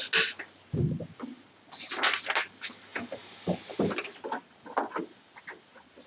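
Scattered light knocks, clicks and rustles of things being handled and moved, with a low thump about half a second in.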